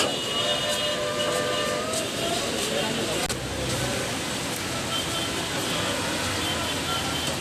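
Steady city traffic noise with people's voices nearby.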